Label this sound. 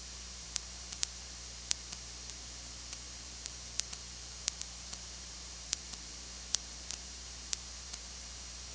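recording noise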